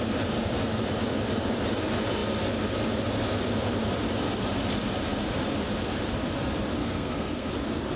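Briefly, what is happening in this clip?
Boeing 747-400 freighter's four jet engines at taxi power: a steady jet rumble and hiss with a faint high whine.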